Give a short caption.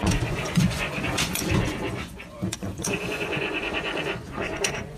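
Handling noise in a boat's engine compartment: scattered clicks, knocks and rustling as hands and a camera move about among the hoses.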